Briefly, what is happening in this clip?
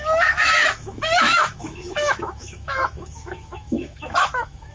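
Village chickens squawking in repeated loud bursts while being caught by hand and held by the legs, the alarm calls of handled birds.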